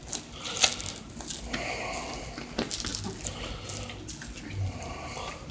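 A small cat toy jingling and clicking lightly in irregular short bursts as a cat wrestles it on its back, kicking at it with its hind legs.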